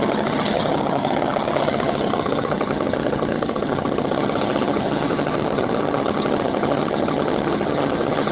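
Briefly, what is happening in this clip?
Husqvarna chainsaw revving to full throttle while cutting pecan limbs.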